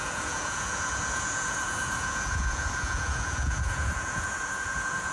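Mammotion Luba 2 robot lawn mower's electric motors giving a faint, steady high whine as the mower turns in place on the grass. A few low rumbles come in around the middle.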